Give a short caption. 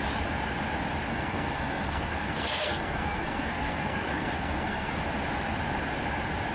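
Continuous carbonization furnace machinery running with a steady mechanical drone.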